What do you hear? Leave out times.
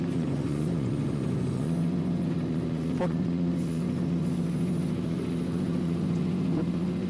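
Kubota mini excavator's diesel engine running steadily while its hydraulics swing and raise the boom.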